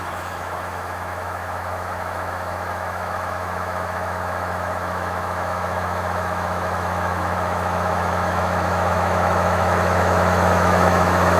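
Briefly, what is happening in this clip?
Engine hum of a vehicle passing by.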